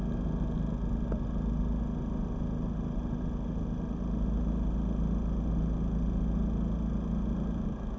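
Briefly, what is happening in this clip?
Steady rumble of wind and road noise from a moving motorcycle, heard on its mounted camera.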